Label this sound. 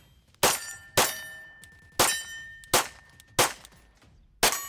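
pistol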